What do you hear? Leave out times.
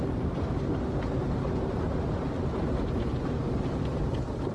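Car wash water spray pounding on the car's roof and windows, heard from inside the cabin as a steady heavy rush like a downpour, with a low machine hum under it.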